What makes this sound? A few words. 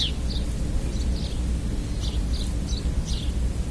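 insect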